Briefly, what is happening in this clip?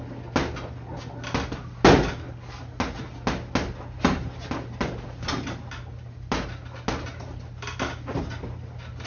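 Gloved punches landing on a hanging water-filled rubber heavy bag: a long series of sharp impacts, thrown in quick combinations of two to several strikes with short pauses between them.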